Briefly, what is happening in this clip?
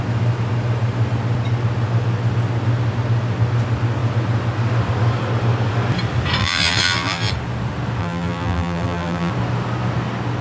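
Steady low hum of kitchen machinery.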